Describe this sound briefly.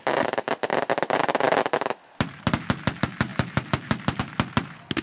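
Mascletà firecrackers going off.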